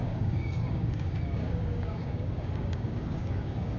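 Busy eatery background: a steady low rumble under indistinct chatter, with a few light clicks.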